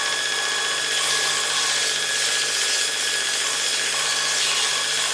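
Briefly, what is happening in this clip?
Belt grinder running as a wooden scabbard liner is sanded against its contact wheel.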